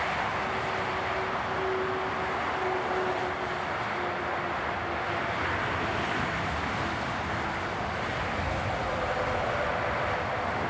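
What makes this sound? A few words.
idling engines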